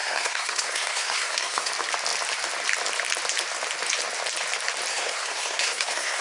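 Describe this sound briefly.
Heavy rain falling steadily: an even hiss full of dense, fine pattering of drops.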